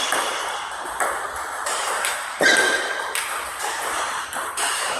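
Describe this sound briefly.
Table tennis rallies: the plastic ball clicks off the players' rubber-covered paddles and bounces on the table in quick runs of sharp taps, with short lulls between strokes and points.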